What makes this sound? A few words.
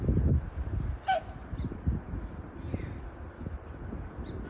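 bird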